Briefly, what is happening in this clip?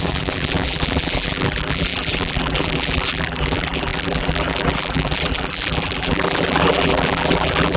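Wind rushing over a helmet-mounted camera microphone on a motorcycle at road speed, with the bike's engine underneath.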